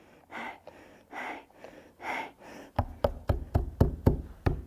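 A few soft breathy puffs, then a quick run of about nine knocks, roughly four a second: a small ball rapped against a tabletop.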